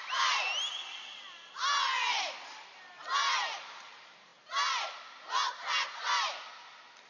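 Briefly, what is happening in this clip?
Cheerleading squad shouting a chanted cheer in unison, a string of short loud yells, with spectators yelling and cheering along.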